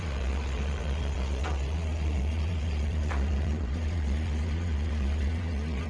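Lattice-boom crane's engine running steadily while the crane works: a loud, even low drone with a steady hum above it, dropping away a little past five and a half seconds in.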